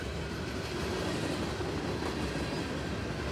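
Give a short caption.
Freight cars of a long mixed train (boxcars and tank cars) rolling past close by: a steady loud rumble and clatter of steel wheels on the rails.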